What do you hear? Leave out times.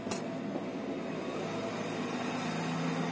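Steady machine noise that slowly grows louder.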